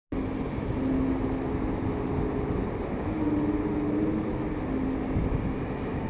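Dead silence for about half a second, then a steady rushing outdoor noise cuts in: the spray of the Bellagio fountain's water jets mixed with wind on the microphone, with a faint low held tone or two underneath.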